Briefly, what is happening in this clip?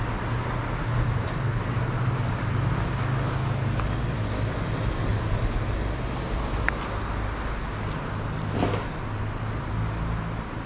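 Steady low rumble of street traffic.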